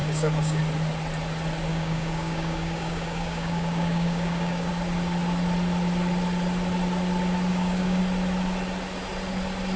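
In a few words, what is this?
jet engine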